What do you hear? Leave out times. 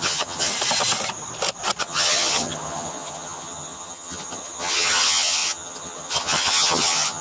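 Cordless drill/driver backing screws out of weathered wooden deck boards.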